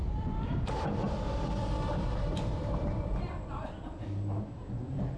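Vekoma Family Boomerang roller coaster train rolling into the station and slowing to a stop: a steady low rumble of the wheels on the track, with a steady whine for a couple of seconds and a sharp click about two and a half seconds in.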